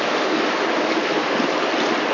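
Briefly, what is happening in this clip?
Creek water running steadily, an even rushing hiss.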